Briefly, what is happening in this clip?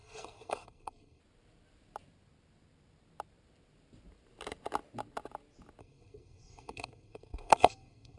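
Irregular clicks, taps and short rattles of a blowgun and its plastic darts being handled.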